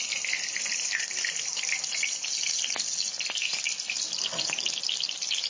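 Ghee and oil sizzling in a hot pan: a steady, dense hiss with scattered crackles, starting abruptly.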